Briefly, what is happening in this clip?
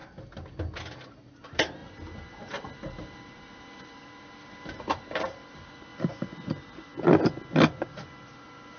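Steel parts and hand tools handled on a wooden workbench: scattered clinks, clunks and knocks.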